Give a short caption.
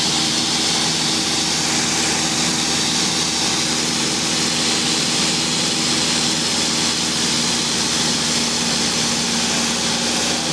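Light propeller aircraft's engine and propeller droning steadily, heard from inside the cabin in cruise, with a constant rush of air over the airframe.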